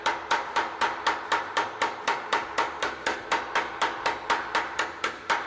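Hand hammer beating a curved sheet-metal flange over a clamped hammer-forming template. The blows come steadily at about four a second, each one ringing. The edge of the hammer strikes close to the bend line to set a crisp bend.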